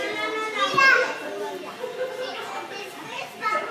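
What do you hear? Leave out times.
Two young children talking back and forth in high voices.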